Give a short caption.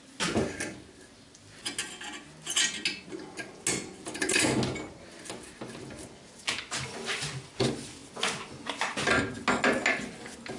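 Irregular metallic clinks, knocks and scrapes of steel parts and hand tools being handled.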